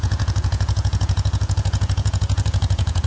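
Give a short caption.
1954 John Deere 40's two-cylinder engine running steadily as the tractor pulls a 20-blade disc harrow through garden soil.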